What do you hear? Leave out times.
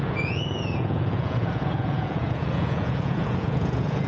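Small motorcycle engine, a Honda XRM110 underbone, running steadily at low speed as it creeps through a queue, with a few brief high chirps now and then above it.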